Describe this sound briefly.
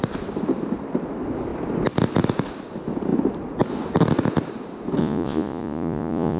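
Aerial firework shells bursting overhead in a dense, continuous barrage: sharp bangs and crackling one on top of another with no break.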